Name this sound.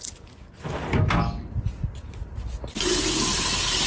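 faucet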